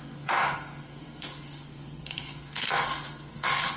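Chef's knife slicing an onion thinly on a plastic cutting board: four sharp knife strokes against the board, roughly a second apart, the second one faint.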